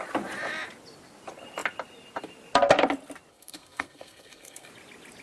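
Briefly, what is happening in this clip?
A New Caledonian crow flying down from its perch to a clear plastic box and back up, with wing flaps and scattered taps and knocks.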